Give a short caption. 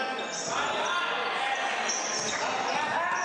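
A basketball dribbled and bouncing on a hardwood gym floor during live play, with players' and spectators' voices, short high sneaker squeaks, and echo from the large hall.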